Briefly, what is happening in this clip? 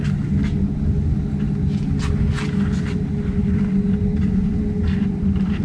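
Steady low machine hum.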